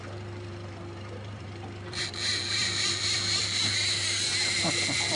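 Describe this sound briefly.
Fishing reel's drag buzzing in short bursts.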